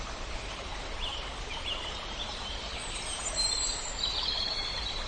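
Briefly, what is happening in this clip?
Nature ambience: small birds chirping in scattered bursts of short high calls over a steady background hiss.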